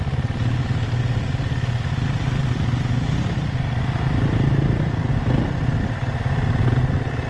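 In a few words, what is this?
dirt bike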